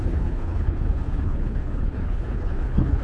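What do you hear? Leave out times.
City street ambience: road traffic running past as a steady, even rumble.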